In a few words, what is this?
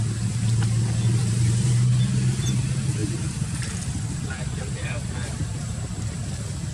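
vehicle engine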